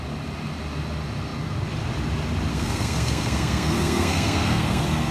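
Street traffic noise: a steady low rumble, with a vehicle's hiss swelling about two and a half seconds in and easing near the end.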